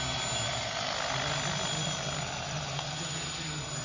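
Scale RC Lama helicopter in flight: a steady high turbine whine from its onboard turbine sound module over the noise of the rotor, a sound meant to imitate the real helicopter's turbine.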